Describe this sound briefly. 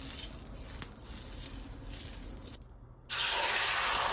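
Beaten eggs sizzling in hot oil in a stainless steel frying pan.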